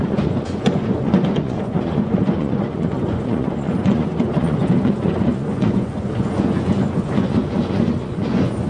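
A wheeled dog-team cart rolling fast over a gravel road: a steady rattling rumble of wheels on gravel, with scattered clicks and knocks.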